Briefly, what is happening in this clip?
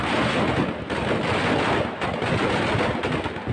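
Firecrackers packed inside a burning Dussehra effigy going off in a dense, continuous rapid crackle that swells in waves.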